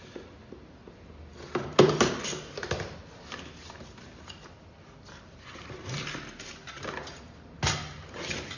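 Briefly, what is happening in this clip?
Unboxing handling noise: a cardboard box being slit, opened and rummaged, with irregular knocks and clatter as hard plastic Thule roof-rack foot units are taken out and set down on a table.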